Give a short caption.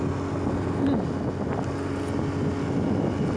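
Motorcycle engine running at a steady road speed, with wind rushing over the microphone.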